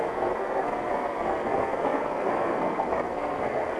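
Audience applauding steadily at the end of a talk, an even, dense clatter of clapping.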